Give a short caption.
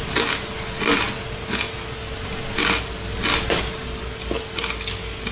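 Close-up chewing of powdery frozen matcha ice: irregular crisp crunches, some coming in quick clusters. A faint steady hum runs underneath.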